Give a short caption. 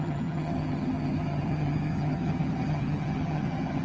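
MPI MP36PH-3C diesel-electric locomotive of a commuter train running as the train moves slowly away.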